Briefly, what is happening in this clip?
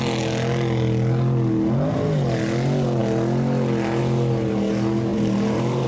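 Lifted 4x4 mud truck engine revved hard in repeated rising and falling surges.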